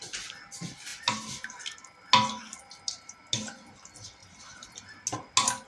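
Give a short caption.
Wooden spoon stirring veal, chopped onions, oil and water in a stainless steel pot.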